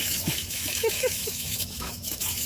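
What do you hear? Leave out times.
Garden hose spraying water with a steady hiss while a large dog snaps and bites at the stream, with irregular short snapping and splashing sounds.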